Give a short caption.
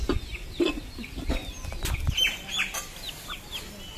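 Chickens clucking, mixed with small birds chirping, in short scattered calls.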